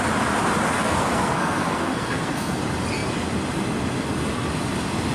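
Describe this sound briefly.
Freight train of flatcars rolling past: a steady rumble and clatter of steel wheels on the rail.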